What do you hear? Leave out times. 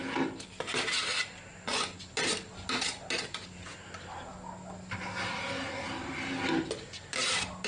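Metal putty knife scraping softened stripper and old finish off a wooden chest top in short, irregular strokes, with the blade scraped clean against the rim of a metal can.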